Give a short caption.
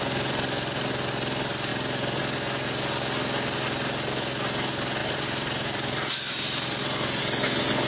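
Pressure washer running steadily: the machine's motor and pump hum under the hiss of the high-pressure water jet spraying against the metal tank end.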